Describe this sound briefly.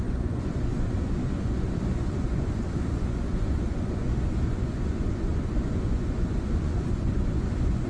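Steady low rumble of a car driving on a wet road, heard inside the cabin: tyre and engine noise.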